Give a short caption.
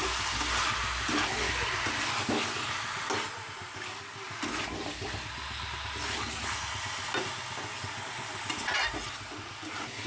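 Chicken and potato pieces sizzling in spiced oil in a metal kadai while being stirred with a metal spatula that scrapes and clinks against the pan.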